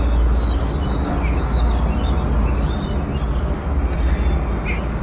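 Steady low rumble of wind and ride noise on the microphone of a moving Yamaha MT-15 motorcycle, with faint bird chirps over it.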